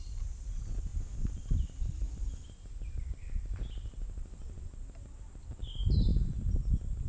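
Cicadas singing in a steady, high-pitched chorus, with short bird chirps over it. Low rumbles come and go, loudest about two-thirds through and at the end.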